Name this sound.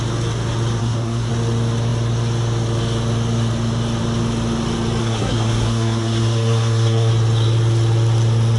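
lawn mower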